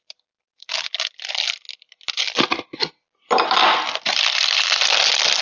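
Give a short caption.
Plastic packaging bags crinkling and rustling in bursts, with small clicks and knocks of hard plastic accessory parts being handled.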